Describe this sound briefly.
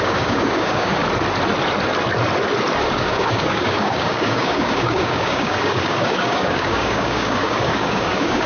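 A shallow mountain stream running steadily over rocks and gravel.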